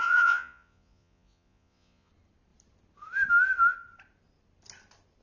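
White-eared bulbul giving two warbling whistled notes, each about a second long and held near one pitch: one at the start and one about three seconds in. A couple of faint short chirps follow about four and a half seconds in.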